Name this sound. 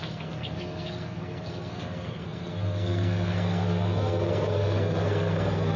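motor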